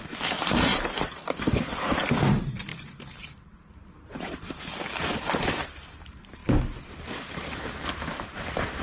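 Bubble wrap, paper and plastic packaging being pulled off a parcel by hand, rustling and crinkling in bursts with a short lull in the middle. A single sharp knock about six and a half seconds in as a cardboard box is set down on the bench.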